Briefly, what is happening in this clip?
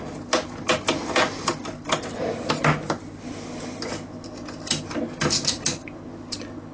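Irregular light clicks and ticks of a screwdriver working a small screw out of a cassette deck mechanism, in uneven clusters.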